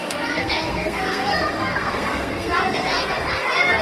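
Many children's voices talking over one another in a steady babble.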